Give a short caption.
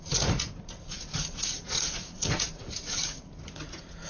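Toothbrush scrubbing the switch plate of a computer keyboard with its keycaps removed.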